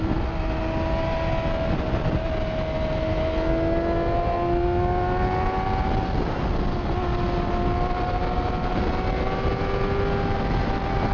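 Vehicle engine held at high revs at speed, its pitch climbing slowly and steadily, over a heavy rush of wind.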